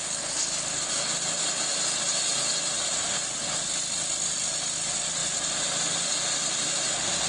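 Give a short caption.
Walk-behind asphalt cutting saw with a small engine running steadily as its blade cuts along the road surface.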